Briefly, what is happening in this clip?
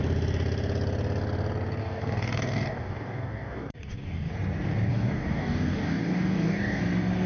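Road traffic through an intersection: car and truck engines and tyre noise.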